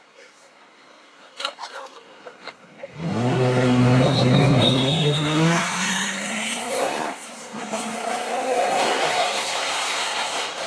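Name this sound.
car engine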